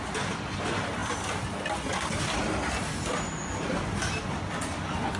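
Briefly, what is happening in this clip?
Irregular clicks and knocks of energy meters being handled and set onto a laser marking machine's fixture, over a steady background machine noise.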